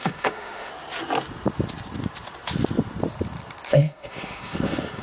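Handling noise: a string of soft knocks and rustles with one sharp knock about four seconds in, as hands move the opened compressor and the camera about.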